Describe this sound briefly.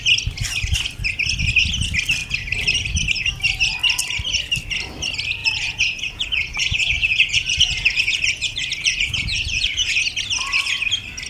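A brood of young chicks peeping continuously, many high cheeping calls overlapping, with scattered sharp clicks.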